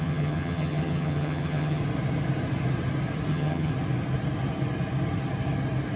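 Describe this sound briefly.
Steady low machine hum.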